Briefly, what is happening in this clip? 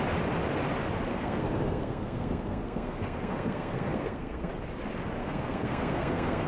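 Ocean surf: small waves breaking and washing up onto the shore.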